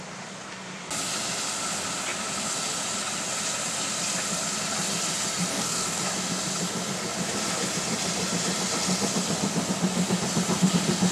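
Steam locomotive with a steady hiss of escaping steam that starts abruptly about a second in. A quick rhythmic beat builds and grows louder near the end as the engine draws close.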